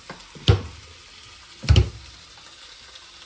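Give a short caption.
Potatoes and vegetables frying in mustard oil in a kadhai, a steady sizzle.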